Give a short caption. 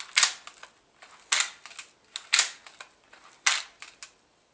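3D-printed plastic hidden-blade mechanism snapping as the blade is shot out and pulled back.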